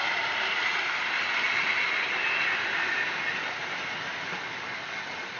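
Vintage passenger coaches of a steam special train rolling past close by, their wheels running on the rails. The noise grows a little quieter toward the end.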